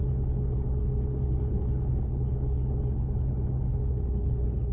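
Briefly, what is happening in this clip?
Cabin noise of a Cirrus SR22 rolling along the runway: the steady drone of its six-cylinder piston engine and propeller, with a faint high whine that drifts slightly down in pitch.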